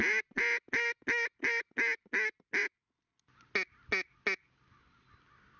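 Duck call blown as a mallard hen's quacks: a run of eight loud, evenly spaced quacks, then after a short break three softer quacks.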